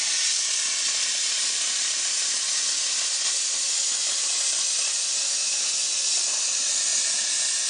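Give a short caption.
R-Tech CNC plasma cutter torch cutting through 5 mm steel plate: a loud, steady hiss from the plasma arc and its air jet.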